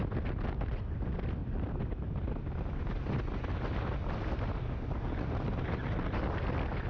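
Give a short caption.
Steady wind rumble buffeting the microphone over the running noise of a moving vehicle, with no pauses.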